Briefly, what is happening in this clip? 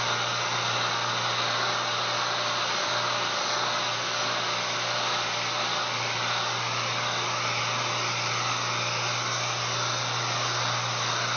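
Pneumatic random orbital sander with dust extraction, running steadily as it sands a solid surface countertop, over a constant low hum.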